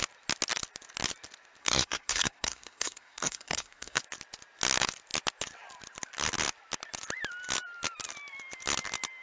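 Hammer striking a metal bar clamped in a bench vise to bend it into a brick jointer: an uneven run of sharp metal blows, some leaving a short ring that slides down in pitch about seven seconds in.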